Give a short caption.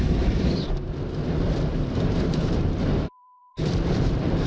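Heavy rain and wind pounding a moving vehicle, with a steady deep rumble throughout.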